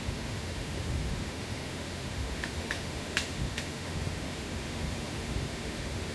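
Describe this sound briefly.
Steady workshop background noise.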